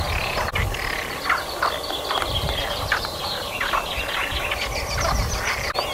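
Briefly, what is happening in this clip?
Countryside ambience.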